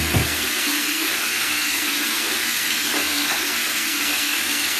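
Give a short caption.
Water running steadily into a bathtub.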